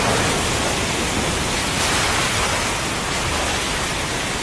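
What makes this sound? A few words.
noise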